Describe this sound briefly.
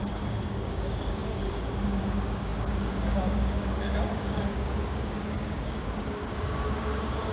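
Steady high-pitched insect chorus, like crickets, throughout, over a low background rumble.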